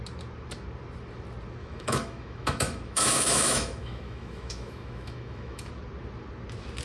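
A tool ratcheting in short bursts of fast clicking: a brief burst about two seconds in, two more quick ones, then a longer, loudest burst of well under a second.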